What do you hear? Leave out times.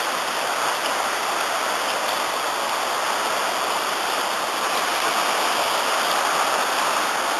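Afon Artro, swollen after heavy rain, rushing fast through the woods.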